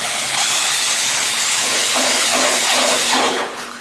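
Small electric drive motor of an observatory dome's shutter relay running, a hissing whir over a steady low hum, as the relay switches come up onto their stops. The hiss is even at first and turns uneven and surging in the second half.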